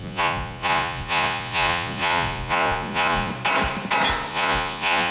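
A hammer striking the steel spindle (steering knuckle) of a Toyota Tacoma about eleven times in a steady rhythm, roughly two blows a second, each with a short ring. The blows are meant to shock loose the tapered stud of the tie rod end so it pops out of the spindle.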